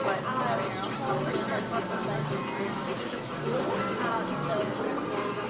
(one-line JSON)
{"title": "New Paltz, NY, USA - Starbucks", "date": "2016-10-27 13:50:00", "description": "Starbucks is attached to the Parker Theater and is a social gather spot for students to study and socialize. The recording was taken using a Snowball condenser microphone and edited using Garage Band on a MacBook Pro. It was taken during a busy time of day and while it was raining outside.", "latitude": "41.74", "longitude": "-74.08", "altitude": "108", "timezone": "America/New_York"}